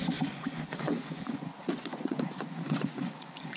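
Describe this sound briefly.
A string of irregular knocks and bumps, about a dozen, of gear and movement against a small fishing boat's hull.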